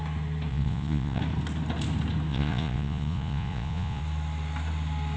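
Hitachi mini excavator's diesel engine running steadily while the bucket scrapes and digs into the soil. Scattered crackles and knocks from earth and roots come mostly in the first half.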